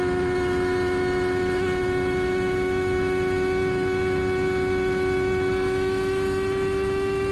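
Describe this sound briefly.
Kawasaki ZX-10R's inline-four engine through an SC Project exhaust, pulling steadily with its pitch climbing slowly and evenly as the bike gathers speed, over a steady rush of noise.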